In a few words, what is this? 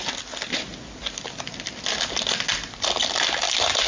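card pack wrapper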